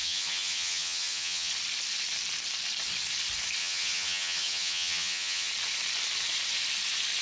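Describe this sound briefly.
Mackerel steaks sizzling steadily in hot coconut oil in a pan.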